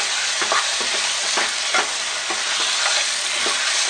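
Tomato-chilli chutney frying in oil in a non-stick kadai, a steady sizzle, with a spatula scraping and stirring through it in irregular strokes.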